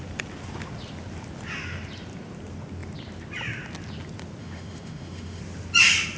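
A cat eating fish off the ground, with a few faint chewing clicks near the start. A bird calls in the background: two faint calls that fall in pitch, then a louder short call near the end.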